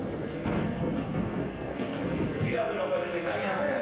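A few sharp thuds in the first half, typical of boxing gloves landing, over voices in a large echoing hall; shouting voices take over in the second half.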